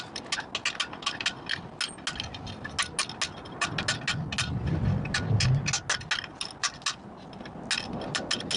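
Hand tool scraping and chipping casting flash out of an oil return hole in a cast-iron Toyota 4A-GE engine block: a quick, irregular run of sharp metallic clicks and scrapes, several a second.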